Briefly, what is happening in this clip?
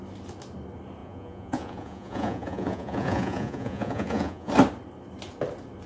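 Cardboard carton being handled and opened by hand: irregular knocks, taps and scrapes of the box and its flaps.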